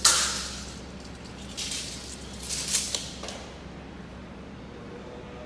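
Steel pipe being handled at a power pipe-threading machine: a sharp metallic knock about half a second in, then a few rougher knocks and scrapes a couple of seconds later, over a steady low hum.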